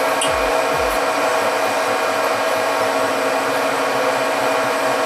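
Z-axis stepper motors of a Wanhao Duplicator i3 3D printer homing slowly under a G28 command: a steady whine of several fixed tones.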